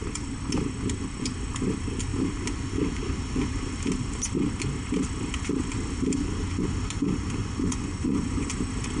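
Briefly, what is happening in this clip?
A mother cat purring steadily and low while nursing her kittens, with scattered faint clicks over it.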